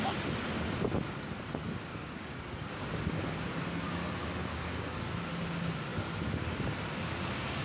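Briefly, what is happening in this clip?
Busy city street traffic: cars, taxis, vans and a bus running in slow traffic.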